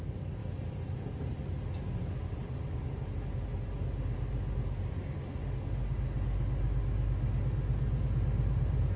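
Engine and road rumble inside a moving truck's cab: a steady low drone that grows louder about halfway through.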